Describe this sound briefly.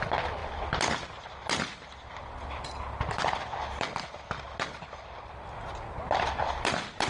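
Shotgun shots on a trap range.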